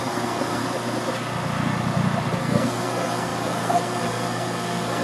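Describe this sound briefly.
Electric juicer running with a steady motor hum as leftover fruit and vegetable pulp is pressed down its chute with a wooden pusher to squeeze out more juice.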